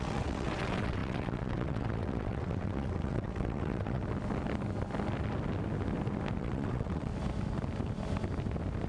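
DJI Phantom quadcopter's propellers and wind buffeting the onboard camera's microphone: a loud, steady rushing noise, with a steady motor hum coming through near the end.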